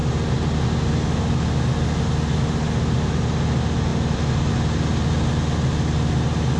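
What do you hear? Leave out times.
Aircraft engine droning steadily in flight.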